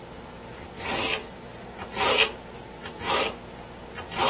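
Paring knife slicing strips from a raw potato on a plastic cutting board: four short cuts, about one a second.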